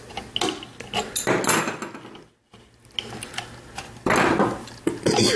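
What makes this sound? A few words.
pliers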